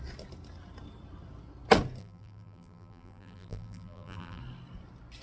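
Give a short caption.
Meat cleaver chopping a raw duck into small pieces on a wooden board.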